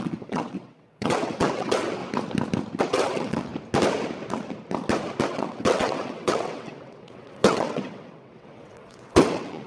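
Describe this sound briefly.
Aerial fireworks going off.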